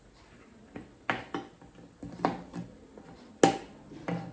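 Plastic 1.5-litre water bottle handled and its screw cap twisted open: a series of sharp clicks and crackles of thin plastic, the loudest about three and a half seconds in.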